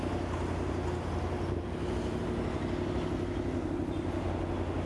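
Motorcycle engine running at a steady cruise, heard through the rider's microphone along with rushing wind noise.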